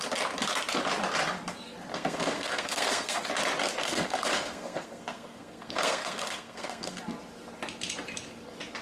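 Crinkly plastic raisin pouch rustling as a measuring scoop is dug in, with raisins tipped into a glass jar in a run of quick clicks and patters.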